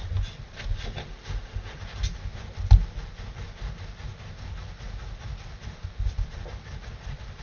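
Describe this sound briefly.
Hands pressing and rolling soft boilie dough into a log on a wooden cutting board.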